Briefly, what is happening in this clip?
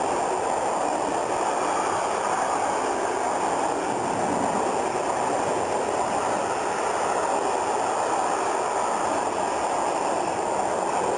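Freight train of a Class 66 diesel locomotive hauling Rils tarpaulin-covered bogie wagons, growing louder as it approaches.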